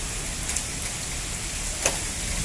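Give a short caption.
Steady rain falling.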